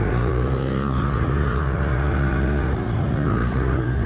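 Honda CRF110 pit bike's single-cylinder four-stroke engine running hard under throttle, with a fairly steady pitch that shifts slightly about three seconds in.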